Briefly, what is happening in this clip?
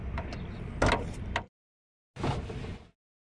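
Key working the driver's door lock of a 1989 Hindustan Contessa: a few light clicks.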